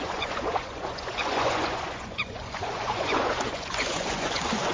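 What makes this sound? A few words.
waves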